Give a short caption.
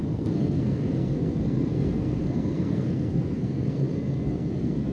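Steady jet-engine drone and rushing airflow heard inside an airliner's cabin as it climbs after takeoff.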